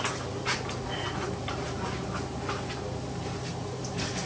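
Footsteps in rubber clogs on a tiled floor: faint, irregular soft taps over a low steady hum.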